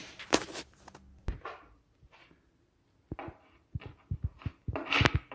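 Plastic putty spatula scraping and tapping on a veneered MDF furniture top as wood filler is pressed over sunk screw heads: a few scattered clicks, then a quicker run of short scrapes and taps in the last three seconds.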